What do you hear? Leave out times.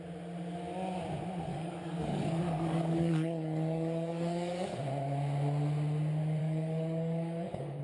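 Rally car engine at high revs, shifting through the gears with its pitch stepping and rising between shifts.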